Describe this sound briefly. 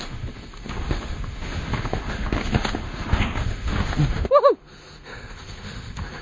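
Mountain bike ridden fast down a dirt forest trail: tyres rumbling over the ground, with the bike rattling and knocking over roots and bumps.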